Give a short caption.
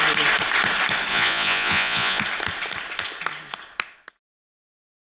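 Audience applauding.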